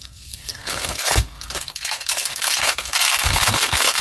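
Clear plastic packaging crinkling as hands handle it, starting about two seconds in, with one sharp click a little before.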